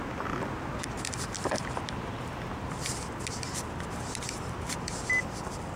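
Steady low rush of wind and lapping water around a kayak, with scattered light clicks and one sharper knock a little under one and a half seconds in.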